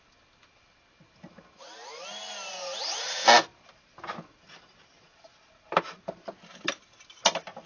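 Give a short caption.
A power drill runs briefly.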